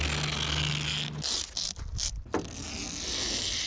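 Masking tape being pulled off the roll in long strips, a crackling rip. There is one long pull, a few short ones about halfway through, then another long pull.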